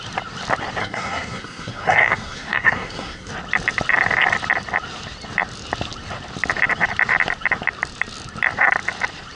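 Fishing reel drag clicking in short rapid bursts as a hooked fish pulls line out against a loosely set drag, the drag slipping now and then. Each burst is a quick run of sharp clicks, separated by pauses over a steady hiss of wind and water.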